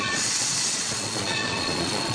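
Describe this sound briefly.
Mikado steam locomotive #3025 running, heard from its cab.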